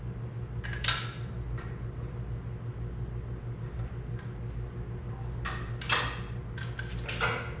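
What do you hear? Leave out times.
Steady hum of a shop fan, with scattered metal clicks and knocks as tools and parts are handled on a Farmall Super C tractor engine during a head gasket replacement.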